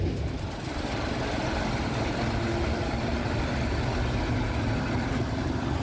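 Diesel locomotive T478.1004 running steadily as it draws its train past along a platform, a deep continuous engine drone.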